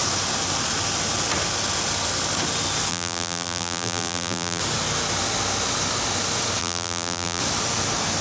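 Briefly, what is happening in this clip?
Costa wide belt sanding machine running steadily: a continuous loud rush of noise with a steady low hum under it.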